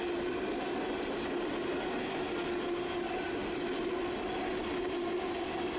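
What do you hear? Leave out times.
Empty coal hopper cars of a CSX freight train rolling past close by: a loud, steady rumble and rattle of wheels on the rails, with a steady tone running under the noise.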